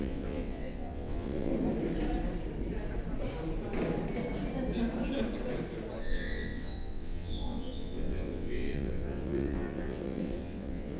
In the train station main corridor, people are discussing early in the morning. Everybody is weary !
Ottignies-Louvain-la-Neuve, Belgium, 18 March 2016, ~08:00